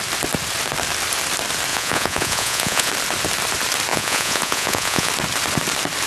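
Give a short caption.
Heavy rain falling on the woods, heard from inside a hunting blind: a steady hiss with many sharp, separate drop taps close by.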